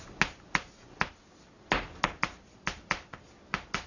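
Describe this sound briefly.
Chalk tapping on a blackboard as Chinese characters are written stroke by stroke.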